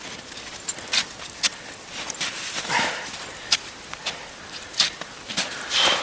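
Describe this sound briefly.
Boots kicking steps into firm snow and a Sidestix forearm crutch tip planting beside them on a steep climb.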